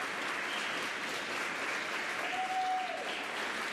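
Audience applauding steadily. A short held tone rises over the clapping about halfway through.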